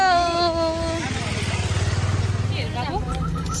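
A vehicle engine idling in the street, a low steady rumble, under voices: one long drawn-out falling note in the first second, then talk near the end.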